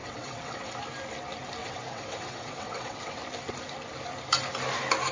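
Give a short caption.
Beef frying in an aluminium pressure cooker with a steady sizzle, while a metal spoon stirs the meat and clinks and scrapes against the pot.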